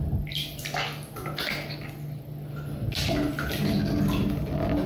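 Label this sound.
bathwater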